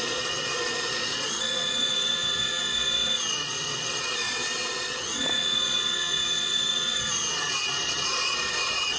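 Mini benchtop table saw running with a steady high whine, its blade cutting through a pine block twice. Each cut lasts about two seconds, louder, with a shift in the motor's pitch under load.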